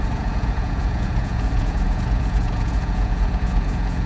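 Robinson R22 helicopter's piston engine and two-blade main rotor running steadily, heard from inside the small cabin while the helicopter hover-taxis.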